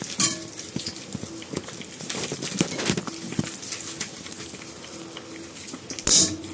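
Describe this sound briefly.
32-day-old Shiba Inu puppies licking and chewing at a whole raw fish: soft wet smacking and small irregular clicks.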